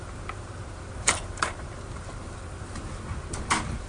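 Small hand scissors snipping at the thin antenna wire of a toy RC helicopter: a few short, sharp clicks, a pair about a second in and another pair near the end.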